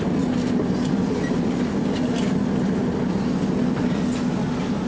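Tatra T3 tram running, a steady electric hum with faint clicks and rattles.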